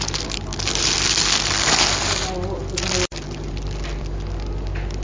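Clear plastic wrapping on a tote bag crinkling as it is handled, loudest from about a half to three seconds in. Around it is a steady low hum of shop background.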